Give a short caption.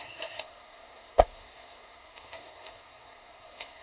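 Butterfly sewing machine being handled and worked by hand.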